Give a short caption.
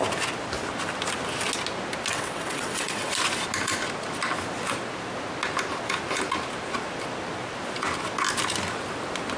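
Irregular light clicks and taps of a small screwdriver and fingers working on a laptop's case, with a few sharper clicks among them.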